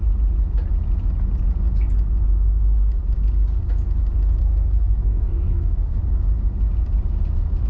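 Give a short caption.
Steady low rumble of an escort tug's engines heard inside its wheelhouse, with a steady hum over it.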